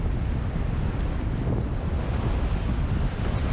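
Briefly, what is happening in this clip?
Rushing whitewater of a river rapid all around the canoe, with a heavy low rumble of wind buffeting the microphone.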